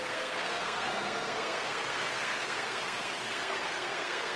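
Water running steadily from the taps of a mosque ablution area, where worshippers are washing: a constant rushing hiss.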